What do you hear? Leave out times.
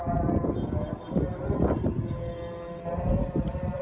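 Wind buffeting the microphone in irregular gusts.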